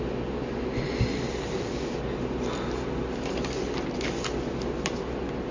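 Plastic cover sheet of a diamond painting canvas rustling as it is slid across a table, with a hissing swish about a second in and then several short crinkles and taps. A steady room hum runs underneath.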